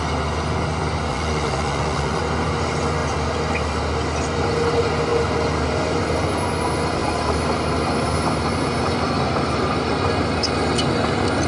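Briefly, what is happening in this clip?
Diesel engines of heavy earthmoving machinery, a dump truck and bulldozer, running steadily.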